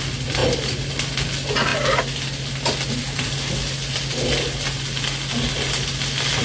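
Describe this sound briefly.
Eggs and mushrooms sizzling in a frying pan while a wooden spatula stirs and scrapes them.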